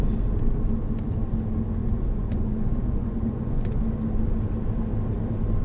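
Honda Odyssey RB3 minivan, with a 2.4-litre four-cylinder engine, driving at a steady speed, heard from inside the cabin: an even low rumble of tyre and engine noise with a steady hum.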